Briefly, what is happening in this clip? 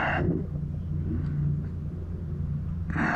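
Two breaths out, like sighs.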